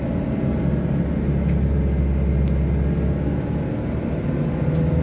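Vehicle engine running steadily under way, heard from inside the cabin as a constant low hum with road noise.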